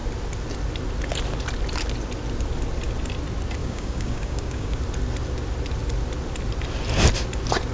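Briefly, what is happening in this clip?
A kitten lapping water from a stainless steel bowl: a quick run of soft wet ticks.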